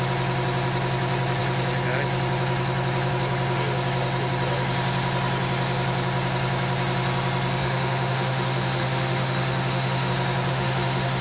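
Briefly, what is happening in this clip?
Vickers Vanguard's Rolls-Royce Tyne turboprop engines running steadily at ground idle: a loud, even drone with a ladder of steady tones.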